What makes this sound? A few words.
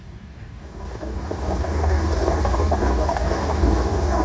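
pouring liquid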